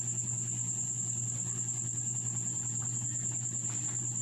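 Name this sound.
cricket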